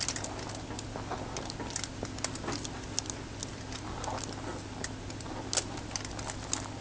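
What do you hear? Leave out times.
Hands breaking up and squeezing damp cornstarch lumps: faint, scattered crunching and crackling.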